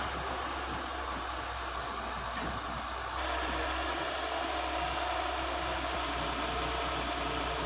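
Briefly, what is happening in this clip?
Heavy diesel engines running steadily with a low rumble.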